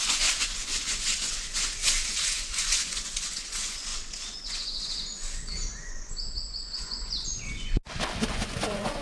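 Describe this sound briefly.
Free-range chickens scratching and pecking through dry forest leaf litter, a dense crackling rustle.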